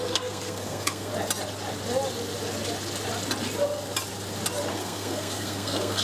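Tawa chicken frying in oil on a flat griddle: a steady sizzle, with a metal spatula repeatedly scraping and clicking against the tawa as the masala-coated pieces are stirred.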